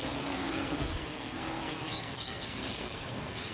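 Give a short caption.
Honeybees buzzing as they forage on strawberry-tree blossoms.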